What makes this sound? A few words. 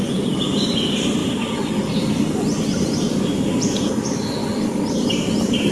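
birds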